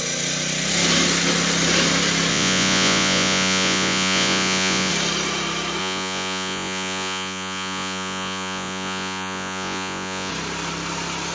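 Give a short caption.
Predator 212 single-cylinder engine in a small Farmall tractor, running steadily under load as the tractor pulls a trailer of three heavy round hay bales.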